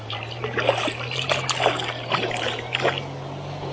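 Shallow river current lapping and splashing right at an action camera held just above the water, with irregular gurgles and splashes over a steady low rumble. The splashes thin out about three seconds in.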